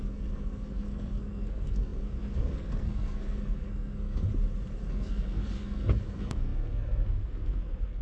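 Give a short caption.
Jeep engine running steadily while driving a rough 4x4 trail, with a low rumble and scattered knocks and rattles from the bumpy ground.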